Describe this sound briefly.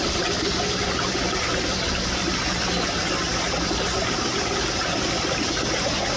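Water running and trickling steadily over rocks in a small garden water feature, a constant splashing flow.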